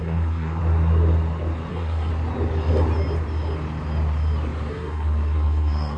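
A steady low rumble that swells and fades, with faint short high chirps repeating in the second half.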